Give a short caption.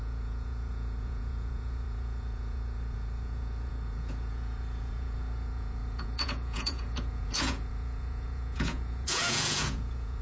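Steady machine hum in a workshop, with a few light clicks and knocks of tooling being handled on a mill.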